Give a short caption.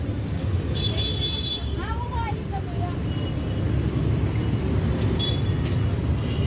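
Busy city street traffic.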